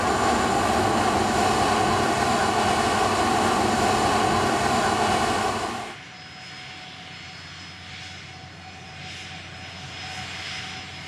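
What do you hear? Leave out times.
Jet airliner engines across several edited shots.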